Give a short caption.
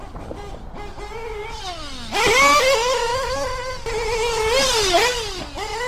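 Nitro RC buggy engine, a Novarossi in a Losi 8ight, revving up and down as the buggy laps the track. Its high raspy note dips and climbs again and again.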